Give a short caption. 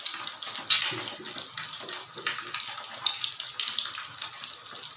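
An egg frying in a hot ridged grill pan.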